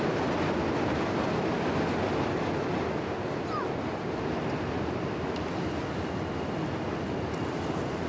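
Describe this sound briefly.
River water washing against a pebble shore, with wind.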